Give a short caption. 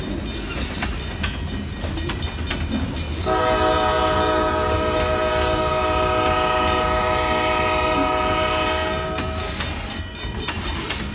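Freight train rolling through a grade crossing: railcar wheels rumbling and clacking on the rails. Three long blasts of a multi-chime locomotive horn sound over it, with the crossing's mechanical bells ringing.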